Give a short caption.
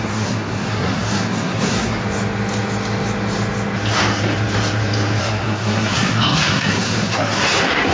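Fattening pigs grunting in a crowded pen over a steady mechanical hum.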